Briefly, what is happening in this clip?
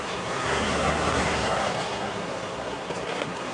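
Mercedes GLE SUV crawling slowly over a gravel track: tyres crunching and popping loose stones, with a low, steady engine note underneath. Scattered sharp stone cracks.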